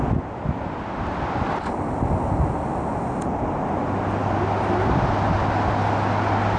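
Outdoor road traffic from the highway below, a steady wash of passing cars, with wind thumping on the microphone near the start. A low steady hum joins about four seconds in and runs for a few seconds.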